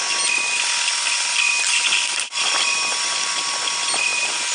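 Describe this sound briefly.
MakerBot Replicator 2 3D printer running a print: a steady fan hiss with short whining tones from its stepper motors as the extruder head moves, breaking off briefly several times where takes are joined.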